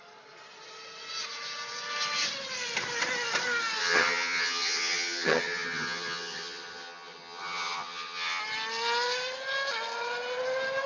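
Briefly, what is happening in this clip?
Formula 1 cars' 2.4-litre V8 engines running at high revs around the circuit.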